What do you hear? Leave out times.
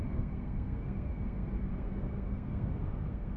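Yamaha YZF-R3's 321 cc parallel-twin engine running at a steady cruise, its note holding even with no revving or gear changes.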